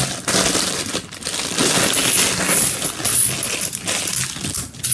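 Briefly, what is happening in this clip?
£2 coins clinking and sliding against one another as they are sorted by hand on a towel, a run of many small sharp clicks.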